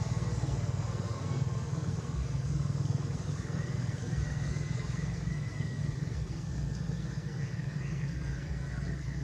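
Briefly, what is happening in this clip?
Steady low engine hum, like a motor vehicle idling, with a couple of faint clicks early on.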